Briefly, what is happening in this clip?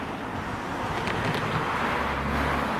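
Several cars passing one after another, tyre and engine noise swelling and fading each time, with a low engine hum as the louder ones go by.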